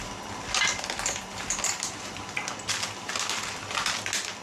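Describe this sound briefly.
Hands handling a drone's wiring and plastic parts.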